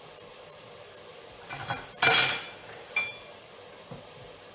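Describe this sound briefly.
Dishes and cutlery clattering on a kitchen counter while cooked skate is picked off the bone.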